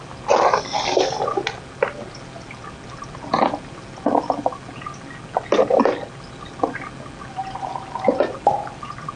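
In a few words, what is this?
dripping water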